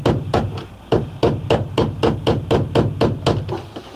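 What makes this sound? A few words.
hammer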